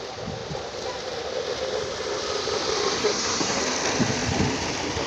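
Model train running along its track, a steady rumbling hum with a hiss that swells about two and a half seconds in.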